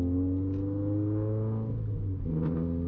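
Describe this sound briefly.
Turbocharged 2013 Scion FR-S flat-four with a titanium center-exit exhaust accelerating under load, its engine note climbing.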